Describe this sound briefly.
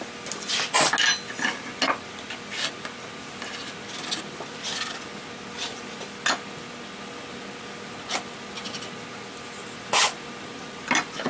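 Irregular clinks and taps of a steel square and steel rule being handled on a wooden board, with short pencil strokes scratching marking lines.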